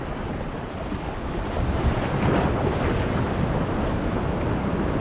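Sea waves washing against a rocky shore, with wind buffeting the microphone; the wash swells about one and a half seconds in.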